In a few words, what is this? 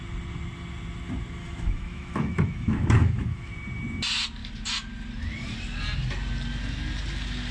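bin lorry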